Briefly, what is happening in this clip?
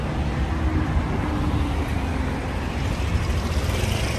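City road traffic.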